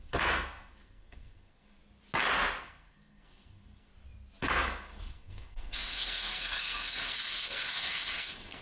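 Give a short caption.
Bread dough being kneaded by hand on a silicone mat.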